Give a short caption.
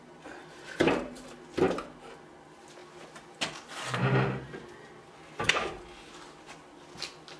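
Irregular wooden knocks and metal clunks at a wood stove as the fire in its firebox is tended and the door is shut.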